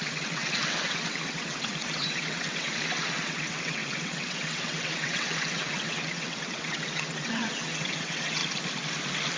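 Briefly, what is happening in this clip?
Water trickling steadily down a shallow channel dug through sand. This is a small drainage ditch running freely again after being cleared of the sand that had plugged it.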